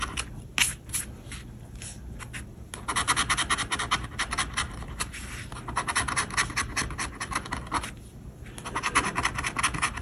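Coin-shaped scratcher rubbing the coating off the bonus spots of a scratch-off lottery ticket in quick, rapid scraping strokes. The scraping comes in runs, with short pauses about one to two and a half seconds in and again about eight seconds in.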